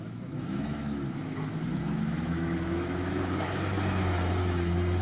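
Small off-road 4x4's engine revving hard under load as it pushes through deep mud, getting louder as it approaches and then holding at high revs, with the tyres churning mud.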